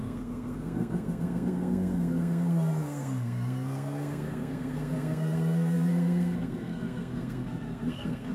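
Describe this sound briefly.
The 1991 Mazda RX-7 GTO race car's four-rotor rotary engine, heard from inside the cockpit.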